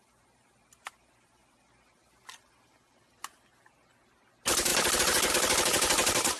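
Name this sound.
rifle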